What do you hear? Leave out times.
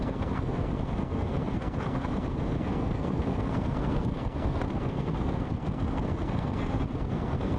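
Kawasaki Vulcan 2000's 2-litre V-twin engine running steadily at highway cruising speed, mixed with wind rushing over the chest-mounted microphone.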